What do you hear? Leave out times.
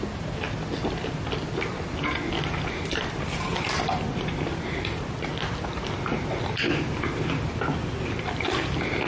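Two people biting and chewing stewed chicken feet in egusi stew, close to the microphone: irregular sharp, wet mouth clicks and smacks.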